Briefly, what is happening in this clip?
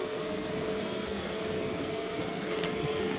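Airbus A320neo's CFM LEAP-1A turbofan engines running at taxi idle: a steady whine over an even rush of jet noise.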